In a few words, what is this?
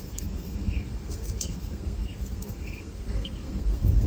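bird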